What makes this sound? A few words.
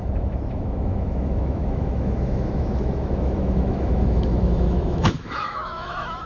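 shotgun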